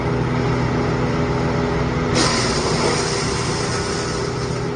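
Jonco MC100 wood chipper's engine running steadily. About two seconds in, a branch goes into the cutters and is chipped, a loud, sudden crackling hiss of shredding wood over the engine that lasts about two seconds.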